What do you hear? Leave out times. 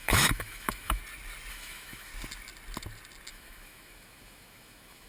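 Wind buffeting a GoPro microphone with a rapid, irregular run of knocks and rustles as a paramotor wing comes down onto the sand.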